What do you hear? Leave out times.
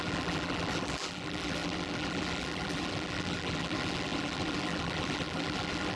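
Train running at speed, heard from inside at the front: a steady rumble with a hum of several steady tones.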